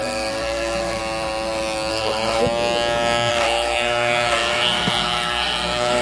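Small electric pet clippers running with a steady buzz while trimming the hair on top of a dog's foot. The pitch dips briefly a few times as the blades cut into the hair.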